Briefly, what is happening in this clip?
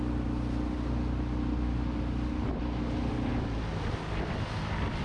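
Yamaha outboard motor pushing an inflatable dinghy along at a steady speed, its drone even throughout, with wind on the microphone and water rushing past the hull.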